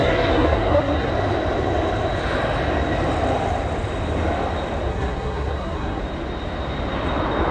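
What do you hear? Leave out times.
Jet airliner engines running.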